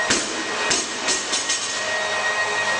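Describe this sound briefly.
Steady whir of a large drum fan running.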